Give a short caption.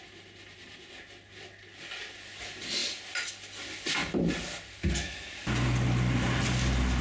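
Scattered knocks and light clatter of wooden pieces being handled, with a quiet stretch between them.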